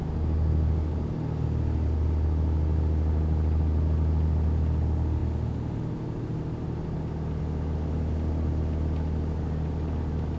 Farne Islands ... - Grey Seal Cruise ...
Grey seal cruise ... approaching Staple Island ... commentary about guillemots and grey seals ... background noise ... lavalier mics clipped to baseball cap ...
UK